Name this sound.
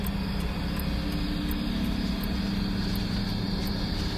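hum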